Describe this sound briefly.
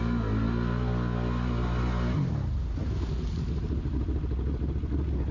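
Can-Am Renegade XMR 1000R's Rotax V-twin running through an SLG Sniper slip-on exhaust, revving up and holding high revs while the ATV pushes through water, with water spraying.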